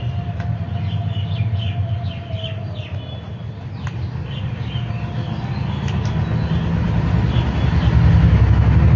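Small birds chirping in short quick notes through the first half, over a steady low rumble that grows louder in the second half.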